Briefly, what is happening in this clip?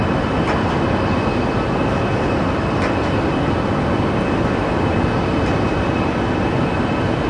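Steady industrial rumble and hiss with faint high whines held throughout.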